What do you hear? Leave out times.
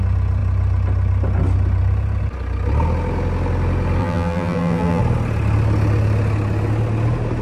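JCB 3DX backhoe loader's diesel engine running steadily, its note shifting up in steps a few times, with a few faint knocks.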